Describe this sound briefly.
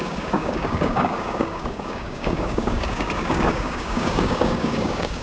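Husqvarna electric mountain bike riding fast down a rough forest trail: tyres rumbling and the bike rattling and clattering over roots and stones, with wind buffeting the microphone.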